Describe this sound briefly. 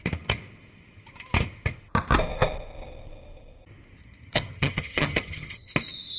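Fireworks going off at close range.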